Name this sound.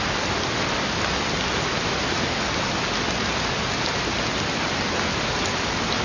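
rain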